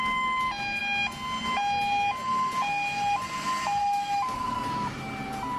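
Fire engine's two-tone siren, switching between a high and a low note about every half second, with the truck's diesel engine running underneath as it pulls away.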